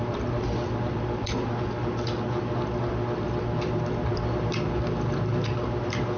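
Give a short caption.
Close-up eating sounds: wet chewing, lip smacks and small mouth clicks as two people eat rice and fish with their hands, over a steady low hum.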